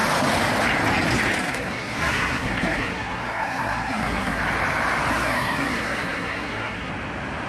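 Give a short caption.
Road traffic going past close by, cars swelling and fading in turn.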